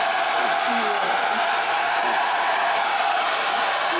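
Handheld hair dryer running steadily, a constant rush of blown air with a steady whine, drying a wet miniature poodle puppy's coat.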